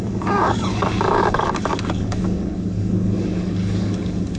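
Boat motor running with a steady low hum, with a few light clicks and a short burst of noise about a second in.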